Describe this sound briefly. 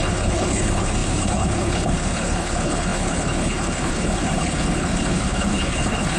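JCB 3DX backhoe loader's diesel engine running under load, its sound rising and falling as the machine works.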